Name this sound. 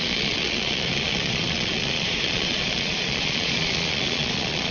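floodwater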